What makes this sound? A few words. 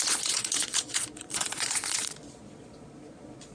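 card pack wrapper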